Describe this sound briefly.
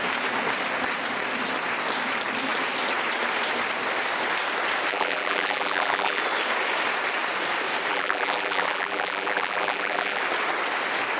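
Audience applauding: steady, sustained clapping from a large crowd in a hall.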